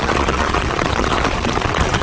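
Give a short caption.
Light rain falling, a steady patter of many small drops.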